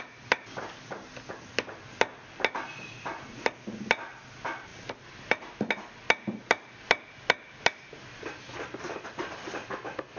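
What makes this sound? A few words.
hand tools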